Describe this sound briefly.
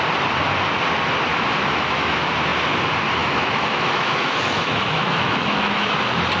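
Toyota Vios car engine running.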